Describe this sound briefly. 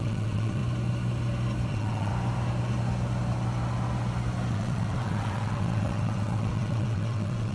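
A railroad crossing's mechanical bell ringing with fast, even strikes.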